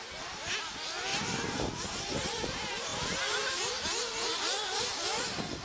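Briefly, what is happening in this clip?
Several off-road RC model cars' small engines running on the track, overlapping and revving up and down as the cars accelerate and back off.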